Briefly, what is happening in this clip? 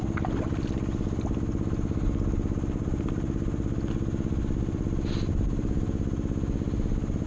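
Kayak paddling on calm water.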